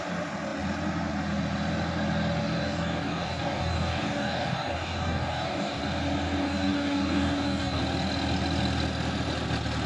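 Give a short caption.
Sonalika DI-50 RX Supreme tractor's diesel engine running steadily under load as it pulls a tillage implement through flooded paddy mud. The engine note wavers slightly up and down.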